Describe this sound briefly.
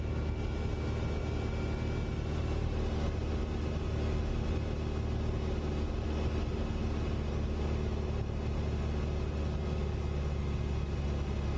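Single-engine floatplane's piston engine and propeller running at low power while taxiing on the water, heard from inside the cockpit.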